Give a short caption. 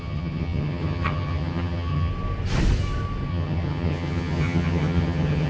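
A large vehicle's engine running in a steady low rumble.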